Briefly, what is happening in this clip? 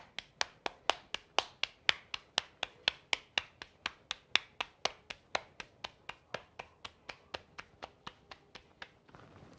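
Corn masa being patted out by hand into a tortilla.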